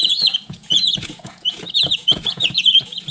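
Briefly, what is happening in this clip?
Young chicks peeping.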